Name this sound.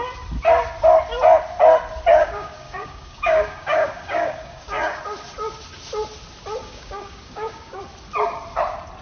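beagle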